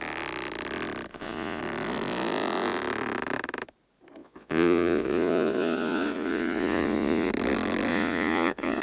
Sound effects > Objects / House appliances
The sound of a zipper lock. Recorded on Tascam Portacapture X8. Please write in the comments where you plan to use this sound. Don't forget to put five stars in the rating.
clothes, closure, buckle, bag, suitcase, fastening, whack, fastener, lock, zip, fly, clasp, zipper, crack